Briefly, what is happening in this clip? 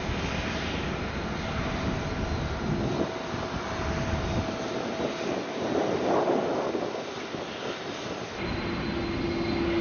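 Jet airliner engines running at low taxi power, a steady whine over a low rumble.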